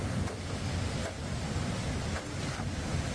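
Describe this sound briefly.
Steady, loud rushing noise with a few faint knocks.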